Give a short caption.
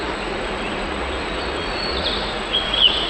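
European robin singing.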